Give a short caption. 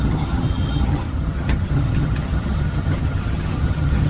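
Sleeper bus engine and road noise heard from inside the moving cabin: a steady, loud low rumble.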